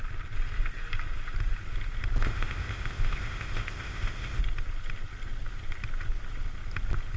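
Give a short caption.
Mountain bike riding over a dirt trail strewn with leaves: a steady low wind rumble on the microphone, with crunching tyre noise and frequent rattling clicks from the bike.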